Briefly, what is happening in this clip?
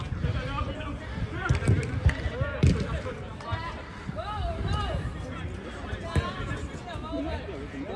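A football being kicked during play: several short, sharp thuds.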